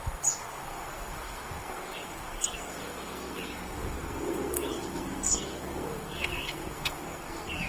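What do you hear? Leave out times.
Small songbirds giving short, scattered chirps and calls over a faint steady background.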